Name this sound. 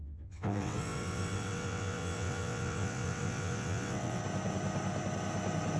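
food processor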